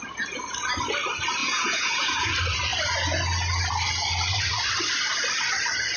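Shallow seawater splashing and trickling as a metal pole is jabbed and stirred through it, starting about half a second in and easing off near the end.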